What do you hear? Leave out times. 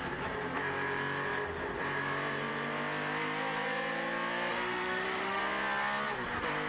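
Porsche 911 RSR race car's flat-six engine heard from inside the car, pulling hard under load. Its pitch climbs and drops sharply at each gear change, several times over.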